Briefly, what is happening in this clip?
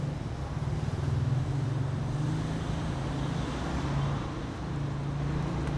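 Street traffic noise.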